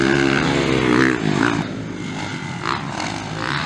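Motocross bike engine running hard close by, its pitch wavering with the throttle. About two seconds in it drops away to quieter, more distant engine noise.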